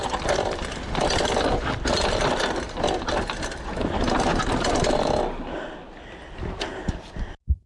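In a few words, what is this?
drone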